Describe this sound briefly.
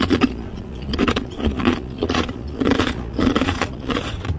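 Crisp, thin cassava chips crunching.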